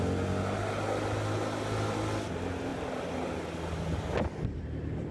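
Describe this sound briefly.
Hyosung GT250R's 250 cc V-twin engine heard from the bike while riding.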